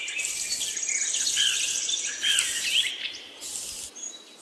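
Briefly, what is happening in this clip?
Birds chirping.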